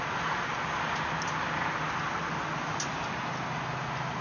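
Steady low mechanical hum with background noise, and a few faint short clicks scattered through it.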